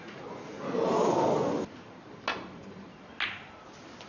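A loud, breath-like rush of noise lasting about a second that cuts off sharply, then two sharp clicks about a second apart, typical of snooker balls knocking together on the table.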